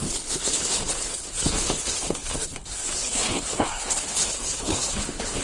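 Thin plastic bag crinkling and crackling as it is ripped open and pulled off a tub.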